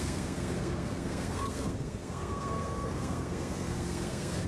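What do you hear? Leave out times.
Small car ferry underway on choppy water: a steady low engine drone under wind buffeting the microphone and water rushing and splashing against the hull.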